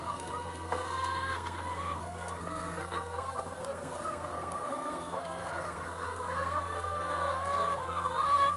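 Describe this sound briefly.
A flock of pastured hens clucking and calling together, many overlapping voices in a steady chorus.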